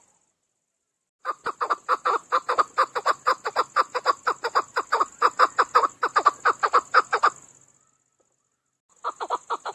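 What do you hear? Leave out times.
Caged chukar partridge calling.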